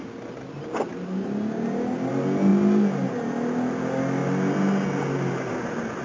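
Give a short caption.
Mercedes-Benz sedan's engine accelerating, heard from inside the cabin.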